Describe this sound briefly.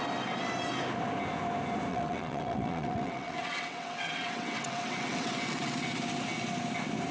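Railroad level-crossing warning bell ringing steadily while the barriers are down.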